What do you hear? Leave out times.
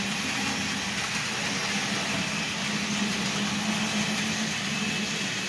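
Model freight train cars rolling along the layout track: a steady rolling hum of small wheels on rail.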